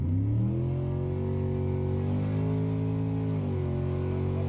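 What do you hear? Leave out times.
1964 Chevrolet Impala's small-block V8, a 400 destroked to 377 cubic inches, heard from inside the cabin under hard acceleration.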